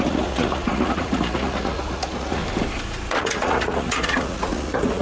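Scrap metal, a barbecue and bikes, rattling and clattering as it is handled and loaded, a dense run of small knocks and clanks over a steady low rumble.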